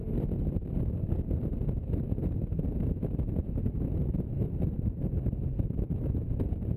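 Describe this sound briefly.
Mazda MX-5's four-cylinder engine heard from inside the cabin on track, its note climbing in pitch in three long pulls and falling back between them. Heavy wind and road rumble lie under it throughout.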